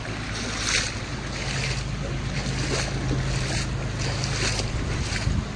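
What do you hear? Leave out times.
Rainwater running across a flooded road.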